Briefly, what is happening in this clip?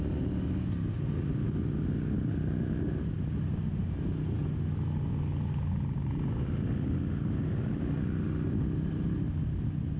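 Harley-Davidson Road King's fuel-injected Twin Cam 88 V-twin engine running under way.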